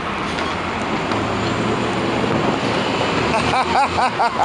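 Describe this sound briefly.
Nova Bus articulated city bus straining to pull away in deep snow, its engine droning and its drive tyre churning, with wind noise.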